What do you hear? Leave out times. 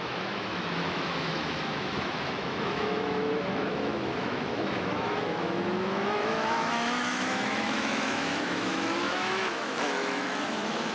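Several historic racing car engines accelerating hard, overlapping as they pass, each pitch climbing and dropping back again and again as the cars change up through the gears.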